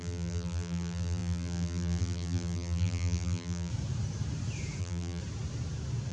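A steady low rumble, with three short high calls that each fall in pitch: one at the start, one about three seconds in and one about four and a half seconds in.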